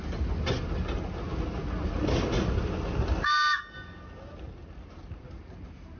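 A short, loud toot on the horn of the North Eastern Railway electric railcar 3170 about three and a half seconds in, a chord of several tones, giving warning before it departs. Before it there is a low rumble with a few knocks, and the rumble cuts off abruptly just after the toot.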